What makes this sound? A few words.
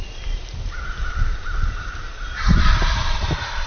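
wild turkey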